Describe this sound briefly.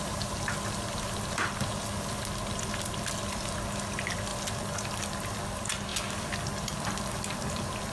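Hot oil sizzling and crackling in a nonstick frying pan with sliced onion as two eggs are cracked in, with many small pops throughout.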